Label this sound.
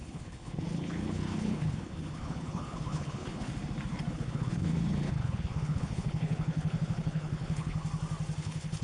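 engine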